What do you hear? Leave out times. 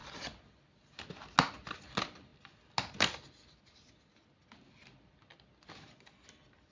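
Sticker pieces being peeled off a stiff paper sticker sheet, and the sheet and paper plate being handled.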